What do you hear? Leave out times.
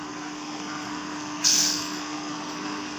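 Horn of a WAG-5 electric locomotive sounding.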